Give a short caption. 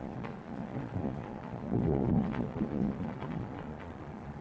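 Steady rain falling with thunder rumbling.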